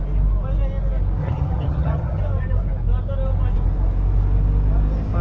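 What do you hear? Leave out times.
Bus engine and road rumble heard from inside the cabin.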